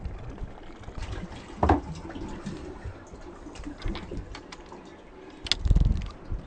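Water splashing and dripping in a boat's live bait tank as a hand scoops a baitfish out of the mesh net, with scattered knocks and a dull thump near the end.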